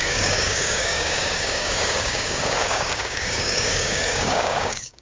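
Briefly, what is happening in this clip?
Radio-controlled car's motor whining, rising and falling in pitch with the throttle, over a loud rattle of its wheels on paving stones, picked up by a camera mounted on the car.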